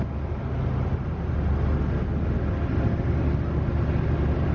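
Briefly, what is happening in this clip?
Bombardier ALP-45DP dual-mode locomotive passing on diesel power: a steady, loud low engine drone.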